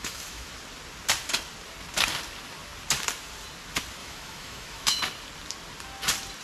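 Machetes chopping into brush and small saplings: sharp, irregular strikes about one or two a second, some in quick pairs, one near the middle with a brief metallic ring.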